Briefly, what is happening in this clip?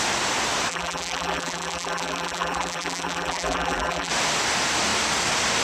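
High wind blowing through the trees, the leaves rustling in a steady, unbroken hiss.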